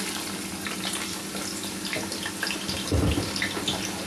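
Sliced onions sizzling as they go into a pot of hot oil: a steady hiss with scattered crackles, and a dull thump about three seconds in.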